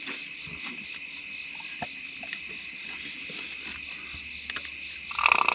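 Steady chorus of night insects such as crickets, heard as several unbroken high-pitched trilling bands. Near the end a short, louder noise cuts in for about half a second.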